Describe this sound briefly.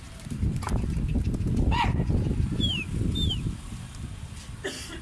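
A flock of domestic pigeons taking off in a mass of wingbeats, under a gusty wind rumble on the microphone.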